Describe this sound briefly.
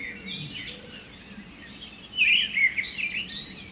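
Small birds chirping and singing.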